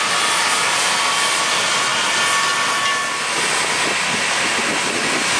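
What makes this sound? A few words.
tractor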